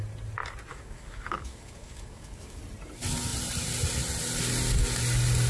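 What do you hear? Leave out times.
Marinated steak sizzling on a grill.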